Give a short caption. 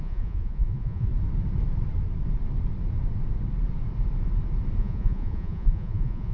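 Cabin sound of a 2023 Tesla Model Y Performance electric car driving at road speed: a steady low rumble of tyres and road, with no engine note.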